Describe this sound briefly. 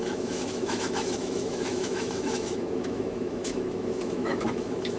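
Steady low fan hum.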